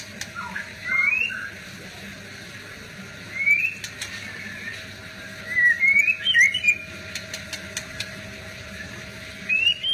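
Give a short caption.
Male white-rumped shama singing.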